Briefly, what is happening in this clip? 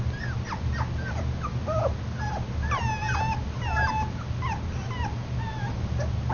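Yorkshire Terrier puppies whimpering in many short, high squeaks, over a steady low hum.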